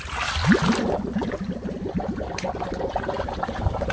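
Bucket of water dumped over a flat-roof drain plugged with a paper cup: a sudden splash at the start, then gurgling as the water pools over the drain, for a flood test of the drain.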